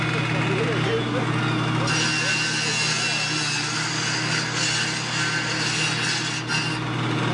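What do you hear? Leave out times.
A fire apparatus engine running steadily.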